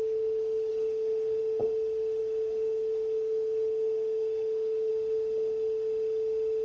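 Steady single test tone from a speed calibration tape playing on a Sansui SC3300 cassette deck, its pitch held even. The deck is now running at close to the correct tape speed after its motor speed adjustment. A faint tick comes about two seconds in.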